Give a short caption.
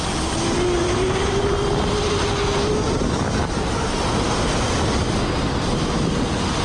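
Onboard sound of the UC Davis FE11 Formula SAE electric race car at speed: heavy wind noise on the microphone, with the electric drive's thin whine dipping and rising in pitch as the car slows and speeds up through the cones.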